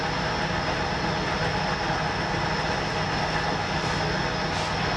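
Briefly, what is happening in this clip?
Steady mechanical drone of bakery equipment running.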